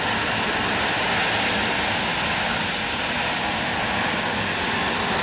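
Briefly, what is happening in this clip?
A Harrier jump jet's Rolls-Royce Pegasus vectored-thrust turbofan running loudly as the jet hovers.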